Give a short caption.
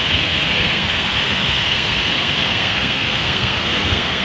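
Steady rushing of a large waterfall heard up close.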